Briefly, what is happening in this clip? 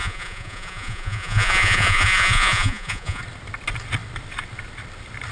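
Skis scraping and swishing over snow in a series of turns: about six irregular louder bursts of hiss over a steady low rumble.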